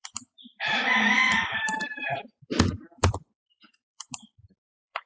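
A rooster crowing once in the background for about a second and a half, starting about a second in, followed by a few sharp computer mouse clicks.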